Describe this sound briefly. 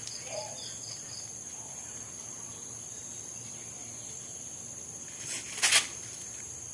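Steady high-pitched drone of insects.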